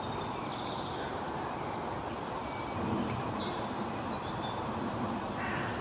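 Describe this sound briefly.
Songbirds chirping and singing in short phrases over steady background noise.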